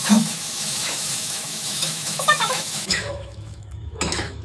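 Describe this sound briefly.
Soya-chunk chili sizzling in a black wok while a spatula stirs and scrapes through it, with a few short scrapes against the pan.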